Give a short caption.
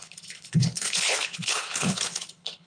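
A pack of thick football trading cards and its foil wrapper being handled close to the microphone: a run of rustling and crinkling.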